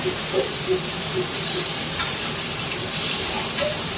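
Ribeye steak and butter sizzling in a hot cast iron skillet, the sizzle swelling twice, with a few short clicks and scrapes of a utensil against the pan.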